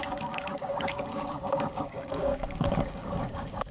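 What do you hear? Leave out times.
Muffled underwater sound of a speared grouper and a speargun being handled: scattered knocks and scrapes through the camera housing.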